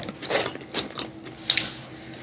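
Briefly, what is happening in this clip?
A person biting into and chewing a double cheeseburger: faint, irregular mouth clicks and smacks.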